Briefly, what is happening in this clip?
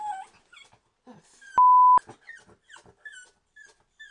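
A small dog whimpering and whining in short high-pitched glides.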